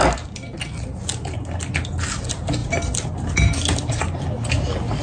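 Tableware and a plastic water bottle being handled on a table. There is a short louder rustle just after the start, then scattered small clicks, and one sharp knock about three seconds in, the loudest sound.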